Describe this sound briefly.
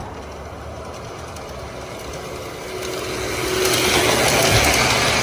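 G-scale model train running on outdoor garden track with its sound system switched off: the rolling of metal wheels on rail and the hum of the gear motors.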